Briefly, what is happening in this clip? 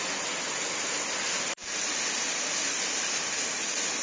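Heavy rain pouring down.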